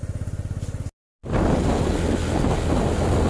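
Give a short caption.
Motorcycle engine idling with a rapid, even pulse.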